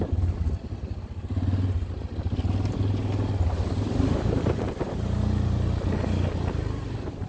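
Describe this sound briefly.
ATV engine idling steadily.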